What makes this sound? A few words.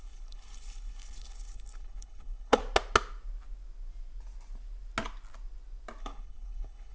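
slime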